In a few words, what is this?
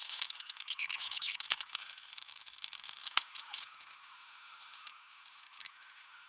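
rotary tool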